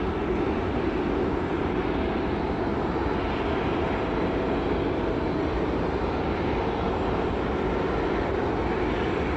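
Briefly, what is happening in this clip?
Boeing 747-8F freighter's four GEnx-2B jet engines running at a steady, even level as the aircraft taxis.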